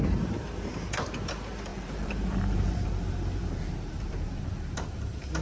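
Ford 4x4 pickup driving slowly over a rutted dirt track: a steady low engine hum with tyre and road noise. A sharp knock comes about a second in, and fainter clicks come near the end.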